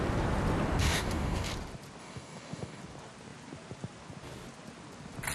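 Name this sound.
camera shutter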